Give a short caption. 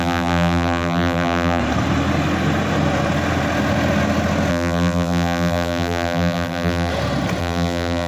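Sonalika DI-50 tractor's diesel engine running steadily as it pulls a tilling implement through a flooded paddy field, its note wavering slightly in pitch.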